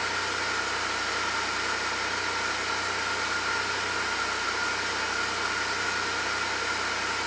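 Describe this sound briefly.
A 2002 Pontiac Grand Prix GT's 3.8-litre 3800 Series II V6 idles just after starting, its speed easing down from a fast idle, with a steady high whine running over the engine sound.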